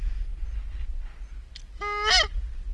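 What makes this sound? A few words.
goose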